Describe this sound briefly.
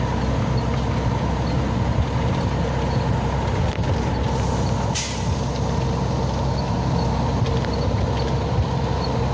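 Iveco truck's diesel engine running steadily as the truck drives slowly along a dirt road, heard from inside the cab.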